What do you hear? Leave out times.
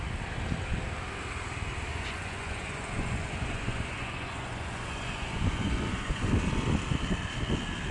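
Town street traffic: cars and motorbikes running past on the road.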